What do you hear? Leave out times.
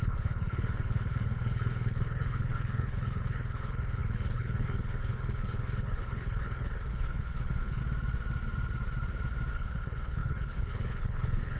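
Motorcycle engine running steadily while the bike is ridden slowly over a rough dirt road.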